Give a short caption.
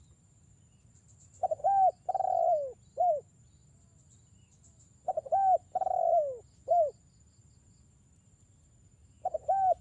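Spotted dove cooing.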